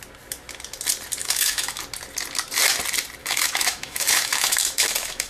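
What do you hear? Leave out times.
Foil wrapper of a 2020 Certified football card pack being torn open and crinkled by hand.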